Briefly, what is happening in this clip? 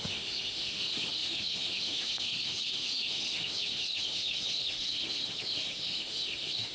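A large flock of Khmer native Skuay-breed chicks peeping in a brooder.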